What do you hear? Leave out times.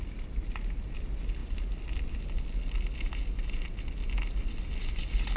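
Cannondale bicycle rolling along a leaf-strewn dirt trail: tyre noise with scattered clicks and rattles from the bike, over a steady low wind rumble on the camera microphone.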